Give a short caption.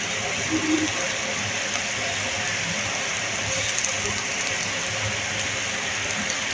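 Sugar syrup of water and sugar heating in an aluminium kadhai on a gas stove: a steady, soft hiss of it simmering.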